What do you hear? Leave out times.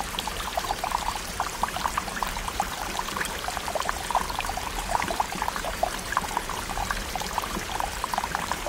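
Small waterfall splashing down a rock face: a steady, even splashing and spattering of falling water.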